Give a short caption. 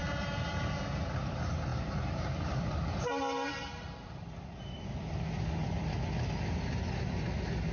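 Passenger train coaches rumbling past on the rails.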